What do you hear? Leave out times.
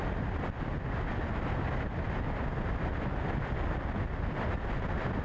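Steady wind rush on a motorcycle's camera microphone at expressway cruising speed, mixed with engine and tyre noise, with no change in speed or load.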